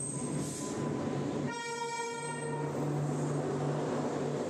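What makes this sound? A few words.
train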